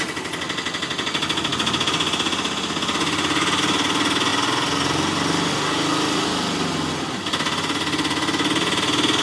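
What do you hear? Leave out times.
Small engine running steadily at idle, a rapid rattling beat over a low hum, used as the engine sound of a toy auto rickshaw being pushed along.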